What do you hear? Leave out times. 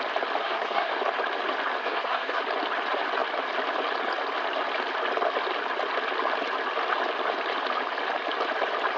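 A small stream pouring over a low rock ledge into a shallow pool: a steady, unbroken splashing and trickling of water.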